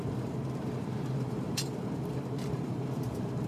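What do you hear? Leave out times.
ATR 72-500 turboprop engines with six-bladed propellers droning steadily in the passenger cabin while the aircraft taxis, a constant low propeller hum under the engine noise. A few faint clicks.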